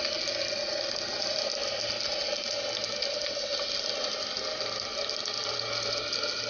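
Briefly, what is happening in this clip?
Underwater sea ambience: a constant crackle of tiny clicks over a steady hiss, with a low hum pulsing on and off.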